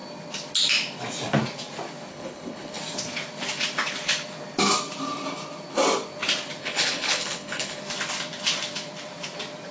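Stainless steel dog food bowl and utensils being handled: three sharp metallic clanks, the loudest about half a second in, with lighter clinks and rattles between them and a quick run of small clicks near the end.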